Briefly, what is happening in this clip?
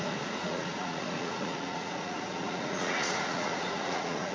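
JR 711 series electric multiple unit running at speed, heard from inside the front of the car: a steady rumble of wheels and running gear with a faint steady hum, broken by a few sharp knocks from the track.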